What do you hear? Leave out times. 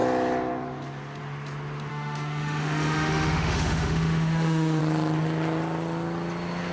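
Car engines driving past at speed.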